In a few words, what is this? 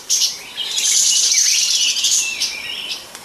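insects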